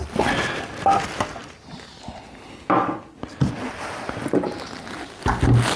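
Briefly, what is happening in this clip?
Unboxing a new wet sharpener: cardboard box flaps opened, crinkling plastic packaging pulled off the parts, and irregular clicks and knocks as parts are handled and set on the workbench.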